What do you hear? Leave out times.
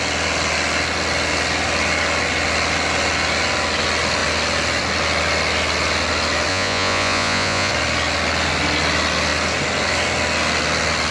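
Diesel engines of two tractors, an 85 hp four-cylinder New Holland Dabung 85 and a three-cylinder Ford 4610, running steadily under heavy load as they pull a fully loaded sugarcane trolley.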